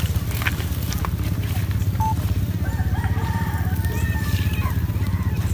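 A rooster crowing once, a single drawn-out call starting about two and a half seconds in and lasting about two seconds, heard faintly over a steady low rumble.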